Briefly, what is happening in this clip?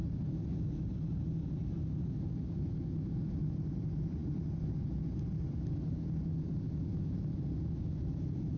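Boeing 777-200 cabin noise at takeoff power, heard from a passenger seat: a steady, loud low rumble of the twin turbofan engines and rushing air through lift-off and the initial climb.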